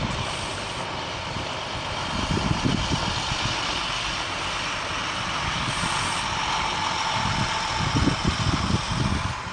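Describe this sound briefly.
Engine of a railroad maintenance boom truck running steadily.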